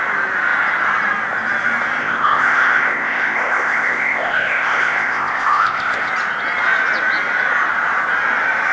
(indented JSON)
{
  "title": "Lithuania, Utena, town birds",
  "date": "2011-04-12 12:20:00",
  "description": "crows and gulls and smaller things",
  "latitude": "55.51",
  "longitude": "25.61",
  "altitude": "105",
  "timezone": "Europe/Vilnius"
}